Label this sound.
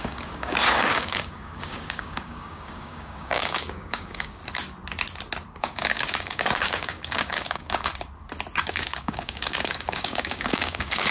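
plastic wrapper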